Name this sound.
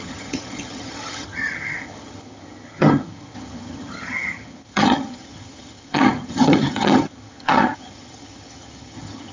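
blender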